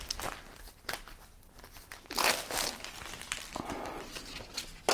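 Clear plastic bag crinkling and rustling as it is handled, in irregular bursts, loudest about two and a half seconds in.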